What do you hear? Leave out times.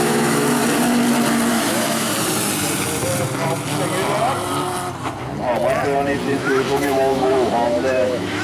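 Several bilcross race cars' engines revving and accelerating hard together, pitches rising and falling.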